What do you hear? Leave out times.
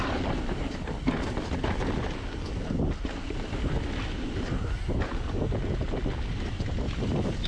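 Full-suspension mountain bike descending a dirt singletrack: a steady rush of wind on the microphone over tyres rolling through dirt and dry leaves, with the bike clattering and knocking over bumps throughout.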